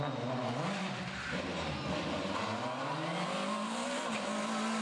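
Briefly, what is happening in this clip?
Several rally cars, Citroën Super 1600 hatchbacks among them, pass one after another through tight bends. Their engines rev hard, the pitch climbing and dropping again and again as they brake, change gear and accelerate away, with some tyre squeal.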